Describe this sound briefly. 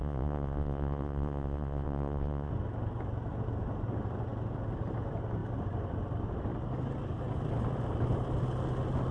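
Quad bike engine running steadily under way on a gravel track, with constant tyre and wind noise.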